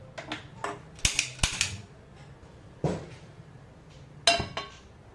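A gas stove burner being lit: several sharp clicks from the knob and spark igniter, then a duller knock as it catches. About four seconds in, a flat iron tawa is set down on the metal pan supports with a ringing clank.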